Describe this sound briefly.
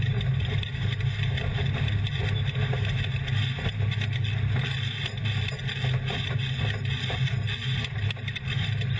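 Off-road race truck driving fast over rough desert dirt: the engine runs steadily under load, with continuous rattling and scraping from the chassis and tyres.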